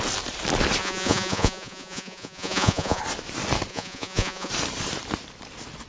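Irregular crunching of boots and hands in snow and slush on pond ice, with a bag being rustled open near the end.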